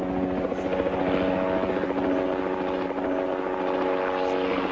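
Helicopter flying overhead: a steady engine drone with the rapid chop of the rotor blades.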